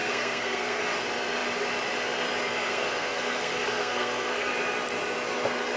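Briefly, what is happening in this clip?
Electric hand mixer switching on at low speed and running at a steady, even pitch, its beaters working through creamed butter, sugar and egg until combined.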